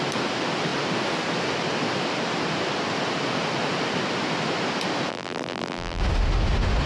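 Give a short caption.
Steady rushing outdoor noise.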